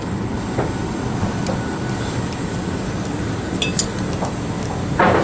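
Small metallic clicks and clinks from bicycle parts and tools being handled, with a louder knock just before the end, over a steady low rumble of background noise.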